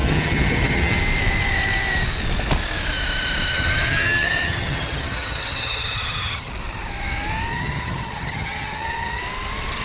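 Electric whine of a 1/10 Traxxas E-Revo's Hobbywing 2200kv brushless motor and gear drivetrain, with a low rumble underneath. The whine rises and falls in pitch with speed, eases off about six and a half seconds in, and climbs steeply near the end as the truck accelerates.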